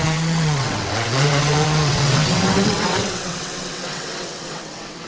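Small quadcopter's brushless electric motors and propellers buzzing as it takes off, the pitch rising and falling with the throttle. About three seconds in, the sound settles to a steadier, fainter whir as the quad climbs away.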